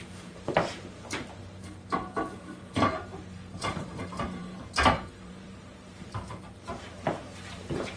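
A steel pipe being fitted over a knife blade clamped in a vise, giving a string of sharp metallic clanks and knocks with some ringing, the loudest about two-thirds of the way through.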